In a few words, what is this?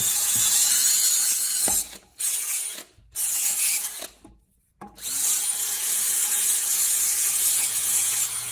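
power drill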